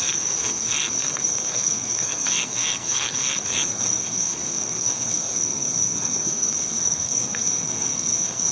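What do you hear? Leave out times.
Insects calling.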